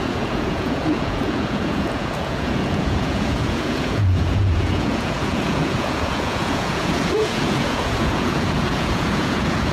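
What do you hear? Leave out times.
Steady rushing noise of city street traffic on wet roads, mixed with wind on the phone's microphone as it is carried along.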